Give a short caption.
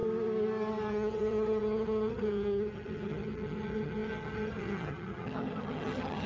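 A pack of classic 50cc two-stroke motocross bikes racing together, their engines giving a loud, steady high-revving drone.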